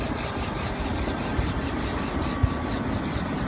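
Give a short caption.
Robinson R44 helicopter running on the ground with its two-bladed main rotor turning: a steady engine drone with a fast, even rotor beat.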